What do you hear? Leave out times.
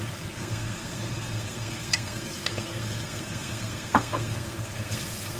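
Mushrooms and onions sizzling gently in a frying pan.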